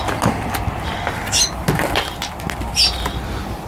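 Footsteps on a debris-strewn floor: scattered crunches and light knocks of broken plaster, board and glass shifting underfoot, with a few faint, brief high chirps.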